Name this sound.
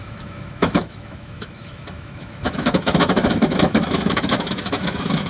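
tow truck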